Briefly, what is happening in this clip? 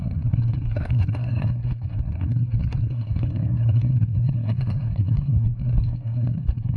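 Steady loud low rumble of a mountain bike ridden over a dirt singletrack, picked up by a handlebar-mounted camera as wind and trail vibration, with frequent small rattles and knocks from bumps.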